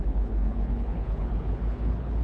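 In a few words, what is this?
outdoor ambience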